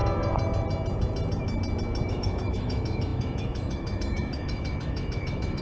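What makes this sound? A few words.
train horn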